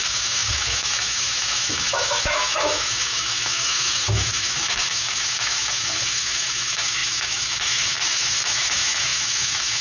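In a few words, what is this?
frying steak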